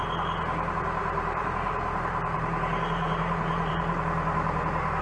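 Engine running steadily, a loud continuous drone that holds an even pitch.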